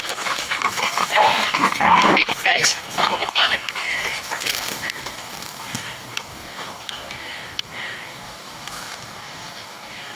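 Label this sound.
dog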